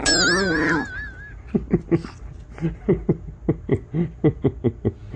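Small Maltese dog growling in short rapid pulses, about five a second, as it snaps at a hand. A high wavering whine fills the first second.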